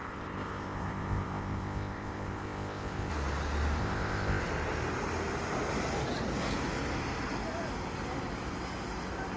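Road traffic with heavy vehicles driving past: a city bus and a fire truck. A low engine rumble swells about two and a half to four and a half seconds in as they pass close by.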